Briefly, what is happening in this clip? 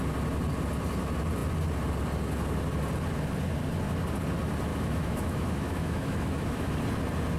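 Cummins ISC diesel engine of a 2002 Blue Bird CS transit bus running steadily under way, heard from inside the bus together with road noise.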